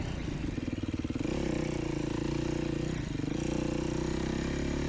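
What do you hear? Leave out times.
Dirt bike engine running hard under a rider, its pitch rising and falling over and over as the throttle is opened and rolled off.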